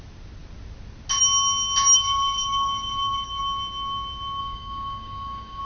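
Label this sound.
bowl bell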